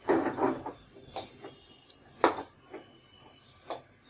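A spatula scraping and knocking against a steel karahi as thick rice-flour dough is stirred, with a few sharp clicks, the loudest a little past the middle.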